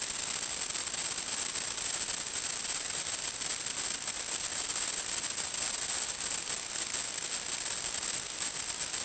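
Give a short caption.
Steady static hiss from an analog FPV video link's audio channel, with a constant high-pitched tone in it.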